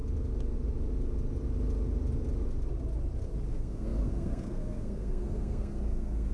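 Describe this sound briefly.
Low, continuous rumble of a car's engine and tyres while driving.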